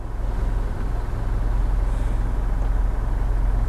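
Steady low rumble of a stationary SUV running, heard from inside its cabin, with no pitch change or revving.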